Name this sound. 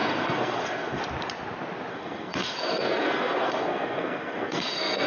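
rifle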